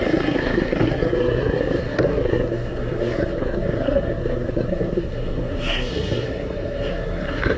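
Outboard motor of a small boat running steadily nearby, with a sharp knock about one and a half seconds in.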